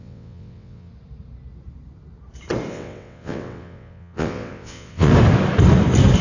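A run of heavy thuds and clanks from a barbell loaded to 280 lb as it is jerked overhead and brought back down onto wooden jerk blocks. A few separate impacts come first, then louder, closely spaced ones near the end, with the plates ringing.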